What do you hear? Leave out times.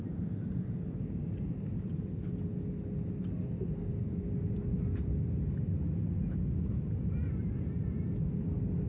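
Steady drone of an Air Arabia airliner's jet engines and airflow heard inside the cabin on approach to landing, deep and even.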